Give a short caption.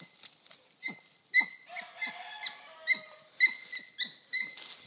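Dog pups yipping on a rabbit's trail.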